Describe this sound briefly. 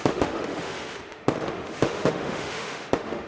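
Consumer firework batteries (cakes) firing: a rapid, continuous string of shots and aerial bursts.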